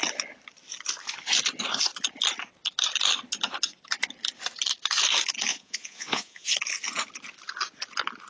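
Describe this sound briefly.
Irregular crackling, clicking and scraping as a plastic JAS knee flexion brace and its straps are handled and adjusted on the leg during fitting.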